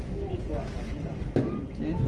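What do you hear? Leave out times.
A steady low background rumble.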